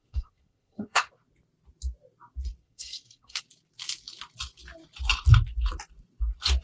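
Knife and fork cutting into a crisp fried pizza-dough ball on a glass plate: irregular crunching and tearing of the fried crust, with a few sharp clicks of the cutlery against the glass.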